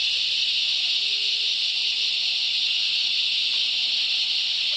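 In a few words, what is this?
cicada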